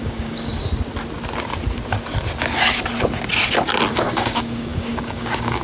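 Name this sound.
book pages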